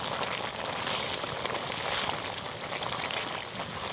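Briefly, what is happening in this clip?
Mutton curry with sorrel leaves bubbling and sizzling in an iron wok over a wood fire.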